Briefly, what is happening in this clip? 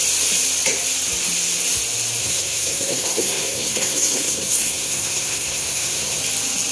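Diced pork, onion and carrot sizzling steadily in hot oil and oyster sauce in a nonstick wok, with scattered light clicks.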